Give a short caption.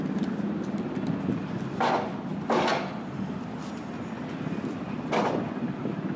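Heavy timber boards knocking and clunking as they are handled and set in place.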